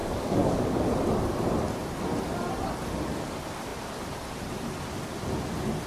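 Steady rain falling, with a low rumble of thunder that swells about half a second in and fades away over the next couple of seconds.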